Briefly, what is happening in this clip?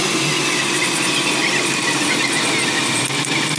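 A vehicle engine runs steadily in the background.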